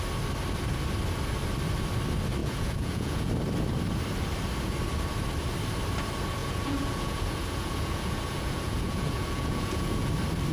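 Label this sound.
background noise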